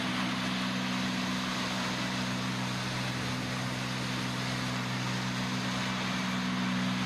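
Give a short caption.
New Holland 8070 combine harvester working in a rice field: its diesel engine runs at a steady pitch under load, over the broad rush of the cutting and threshing machinery.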